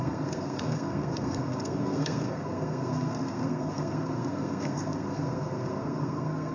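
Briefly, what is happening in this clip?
Steady electrical-sounding room hum, with scattered faint light clicks and taps as gloved hands handle the glass burette in its wooden clamp.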